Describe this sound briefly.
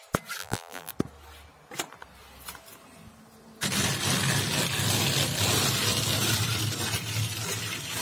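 Hand float rubbing grainy silicate-silicone decorative plaster on a facade.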